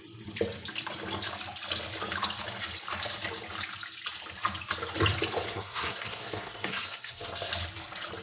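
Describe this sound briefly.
Tap water running and splashing as dirty canister-filter pads are rinsed under it.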